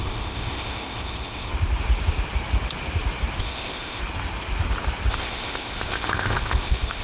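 Crickets chirring steadily in a continuous high band, over a faint low rumble, with a single sharp click about two and a half seconds in.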